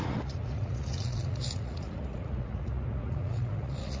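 A steady low motor hum, like an engine running, with a brief break about halfway, and faint light rustling over it.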